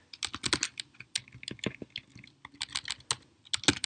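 Typing on a computer keyboard: a quick, irregular run of key clicks as a variable name is deleted and retyped.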